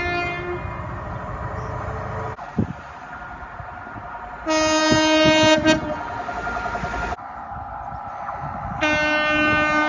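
Three separate blasts of a High Speed Train (Class 43 power car) horn, each a single held note lasting about a second, near the start, about four and a half seconds in and about nine seconds in. The low rumble of the approaching train runs beneath them.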